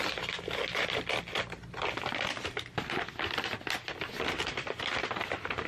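Paper packaging and a mailing envelope crinkling and rustling as they are unfolded and handled, in a fast, irregular run of crackles.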